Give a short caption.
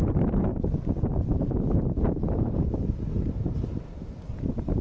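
Strong wind buffeting the microphone in gusts.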